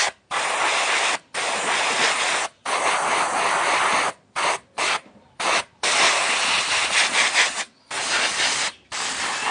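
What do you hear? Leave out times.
Paint being applied to the skin areas of a carved wooden statue.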